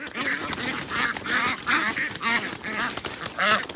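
Ducks quacking over and over in quick succession as they are caught, with wings flapping against the pen's netting.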